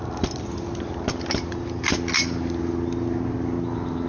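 Handgun handling: a pistol drawn and readied, heard as five sharp metallic clicks, the loudest two close together about two seconds in. A steady low drone sounds under them and stops shortly before the end.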